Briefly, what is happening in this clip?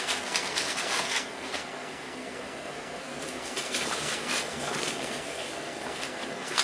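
Upright vacuum cleaner running steadily on carpet.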